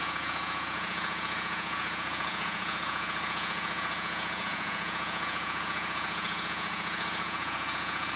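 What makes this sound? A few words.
motorcycle engine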